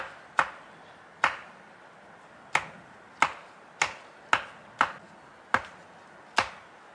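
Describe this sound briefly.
A wooden pole being jabbed down again and again into stony soil to set it firmly upright.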